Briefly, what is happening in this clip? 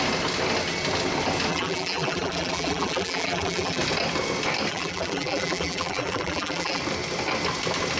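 Atlas 7B metal shaper running empty, no work mounted: a steady mechanical run from the drive with repeated light clacks and clatter as the ram strokes back and forth.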